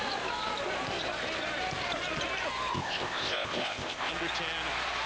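A basketball bouncing on a hardwood court during live play, with a steady hum of crowd voices in a large arena.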